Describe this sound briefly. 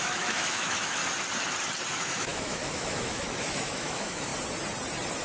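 Heavy rain and floodwater rushing through a street, a steady hiss of water.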